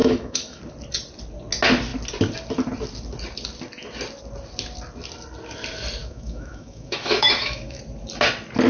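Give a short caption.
Eating by hand from a metal plate: chewing, and fingers mixing and scraping rice and curry against the plate, heard as scattered irregular clicks and taps.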